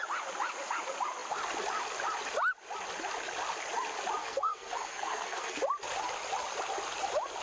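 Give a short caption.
Shallow stream running over rocks: a steady rush of water with many small bubbling plops.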